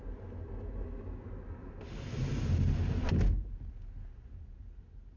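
A wooden sash window, fitted with brush-pile draught strips, being slid down in its frame. The sliding builds to a rising scrape and ends in a sharp knock a little before three and a half seconds in as the sash shuts.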